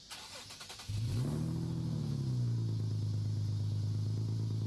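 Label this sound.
car engine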